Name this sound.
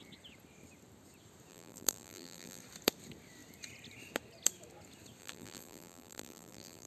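fire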